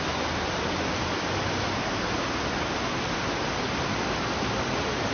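Steady, even rush of water from a cascade fountain.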